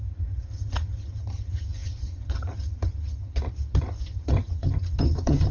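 Mostly quiet room with faint handling noises of paper and card: a soft click about half a second in and a few soft low knocks near the end.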